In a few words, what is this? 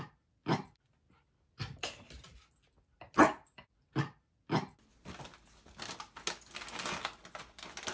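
dog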